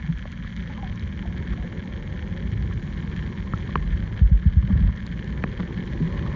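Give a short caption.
Muffled low rumble and sloshing of water moving around an underwater camera as it is held beneath the surface over a reef.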